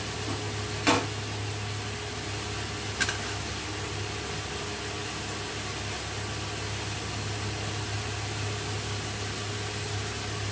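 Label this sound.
wok stirring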